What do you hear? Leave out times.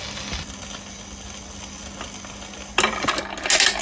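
Garrard record changer after the 78 rpm record has ended: a faint steady hum and surface hiss from the turntable.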